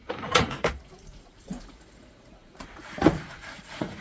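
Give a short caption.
Irregular knocks and thumps, about a dozen sharp hits in uneven clusters.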